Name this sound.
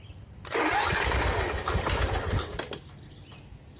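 engine starter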